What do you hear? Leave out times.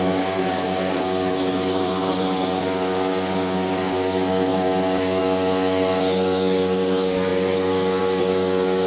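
Milwaukee M18F2LM53 21-inch battery lawn mower running at a steady pitch with its blade spinning as it mulches grass, a continuous motor-and-blade whine.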